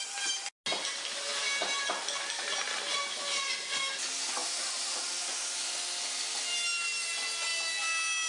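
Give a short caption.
Electric wood router running at high speed, its bit cutting into a wooden board: a steady high whine over a hissing cut.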